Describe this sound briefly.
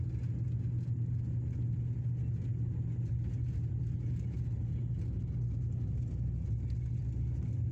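Turboprop airliner's engines and propellers heard from inside the cabin: a loud, steady low drone as the plane rolls along the runway.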